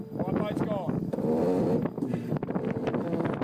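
Indistinct voices of a sailing yacht's crew over a steady rush of wind and water as the boat sails fast through choppy sea.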